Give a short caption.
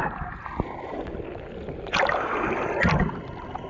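Small waves breaking on a rocky shore and washing over a phone held at the waterline. The sound turns dull and gurgling as the water covers the microphone.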